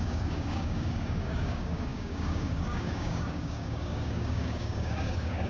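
A fire engine's diesel engine running steadily, a constant low drone, with voices faint over it.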